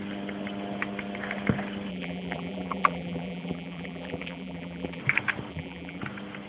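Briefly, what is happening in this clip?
Model train set running: a faint steady electrical hum, with scattered light clicks and ticks.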